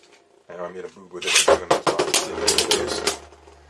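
Beyblade Burst top launched into a plastic stadium: a short whir from the launcher, a sharp clack as the top lands about one and a half seconds in, then rapid clicking as the spinning plastic tops strike each other and the stadium wall, over a low spinning hum.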